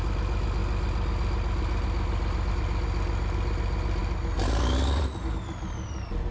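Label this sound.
diesel engine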